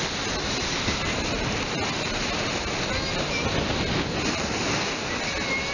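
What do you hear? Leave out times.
Shallow surf washing in over the beach and foaming around a sand pile: a steady rushing of breaking water.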